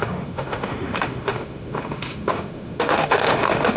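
Fingers clicking and rustling against a clear plastic blister tray while picking out small action-figure accessories. Scattered light clicks that come thicker about three seconds in.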